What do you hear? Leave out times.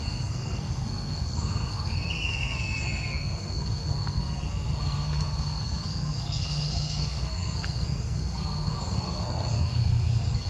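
Forest ambience: a steady, high-pitched insect drone, with a few short chirps at scattered moments and a low rumble underneath.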